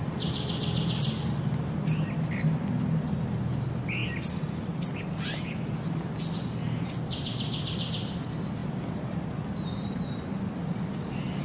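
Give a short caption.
Birdsong: short, sharp high chirps and a buzzy trilled phrase.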